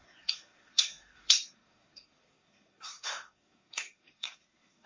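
Mouth sounds of someone chewing a steamed vegetable momo: a series of short, sharp wet clicks and smacks, three strong ones in the first second and a half, then several softer ones after a short pause.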